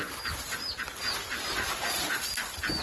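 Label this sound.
bird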